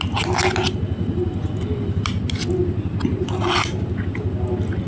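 Metal spoon stirring thick mashed potatoes in a ceramic bowl: a few short squelching scrapes, with a sharp click of metal against the bowl about two seconds in.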